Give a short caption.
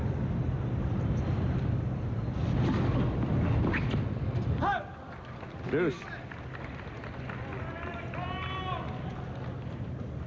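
Tennis crowd murmur on an old television broadcast over a steady low hum.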